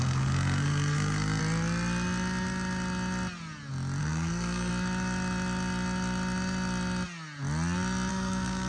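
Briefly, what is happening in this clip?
A Mitsubishi TL23 23cc two-stroke brush cutter engine revving to high speed.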